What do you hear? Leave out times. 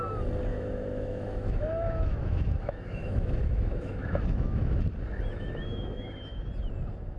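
Riders on a spinning thrill ride whooping and screaming in long rising-and-falling cries, over a steady rush of wind on the microphone from the ride's motion.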